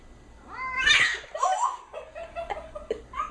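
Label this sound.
cat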